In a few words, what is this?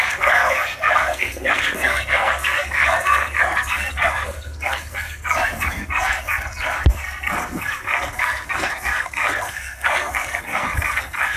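milking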